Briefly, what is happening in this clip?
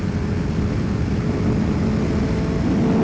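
Yamaha FZR600R's inline-four engine running under load while riding.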